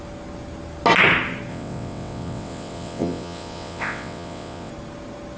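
Carom billiards shot. A loud, sharp double click as the cue tip strikes the cue ball and the cue ball hits the first red ball almost at once, then a dull knock of a ball against the cushion about two seconds later, and two lighter ball-on-ball clicks as the balls come together.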